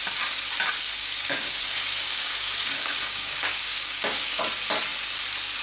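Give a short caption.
Beef burger patty sizzling steadily in a frying pan just after being flipped, with a few sharp crackles scattered through.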